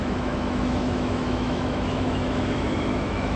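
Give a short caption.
Steady mechanical rumble of shipyard machinery, growing slightly louder.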